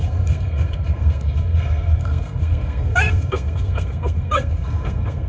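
Newborn puppies squeaking and whimpering in short, high, wavering cries, a cluster of them about halfway through, over a steady low hum.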